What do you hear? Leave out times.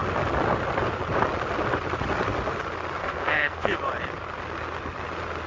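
Steady running and road noise from a vehicle moving along a road, with a few short bursts of voices over it.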